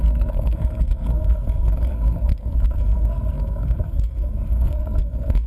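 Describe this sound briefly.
Steady low rumble of a mountain bike rolling along a dirt road, picked up by a camera mounted on the front fork: wind on the microphone and tyre noise, with frequent small knocks and rattles from the bike.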